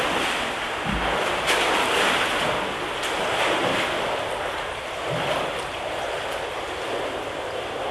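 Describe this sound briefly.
A swimmer's strokes and kicks splashing in an indoor pool.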